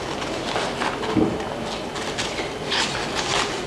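Scissors cutting coloured paper: a few short, quiet snips with the paper rustling.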